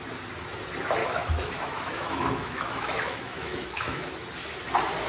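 Tap water running into a bathtub as it fills, with a hand swishing through the water about once a second.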